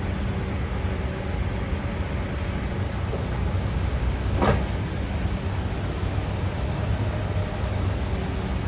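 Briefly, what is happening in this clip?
Backhoe loader's diesel engine running with a steady low rumble. Sharp knocks break through it.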